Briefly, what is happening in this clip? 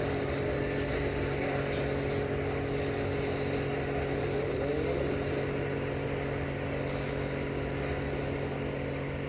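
Tanker freight train hauled by an LDE2100 (060-DA) diesel-electric locomotive moving slowly away, a steady engine hum, with cars driving over the level crossing.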